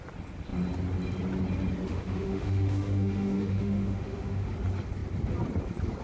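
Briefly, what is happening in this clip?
Street traffic.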